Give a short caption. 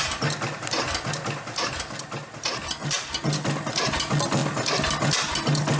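1911 Crossley JJ hot-tube oil engine running on its first run after a rebuild, with no proper exhaust fitted. Its valve gear clatters steadily.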